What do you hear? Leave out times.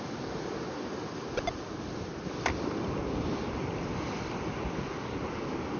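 Ocean surf surging and breaking against the sandstone rock ledge below, a steady wash of water with wind on the microphone.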